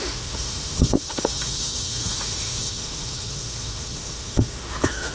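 Steady high insect buzz in the background, broken by several sharp knocks and thumps close by: a quick cluster about a second in and a single loud one about four and a half seconds in.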